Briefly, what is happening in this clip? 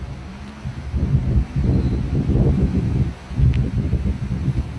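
Torrential rain in a storm, a steady hiss.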